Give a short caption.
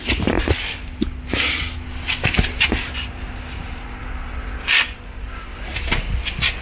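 Handling noise from a handheld camera being moved along a car's bodywork: irregular rustling, clicking and knocking over a faint steady hum.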